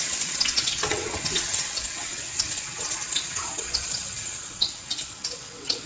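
Yufka gözleme frying in hot oil in a pan: a steady sizzle with scattered crackles and pops that eases off toward the end.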